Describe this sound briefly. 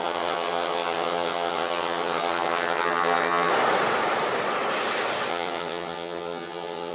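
Ocean surf.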